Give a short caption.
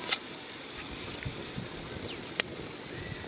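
Open wood fire crackling under a cooking pot.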